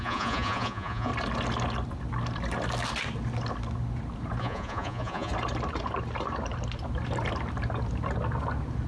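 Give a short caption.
Used motor oil pouring from a plastic drain pan through a funnel into a plastic oil jug, a continuous trickling, filling stream.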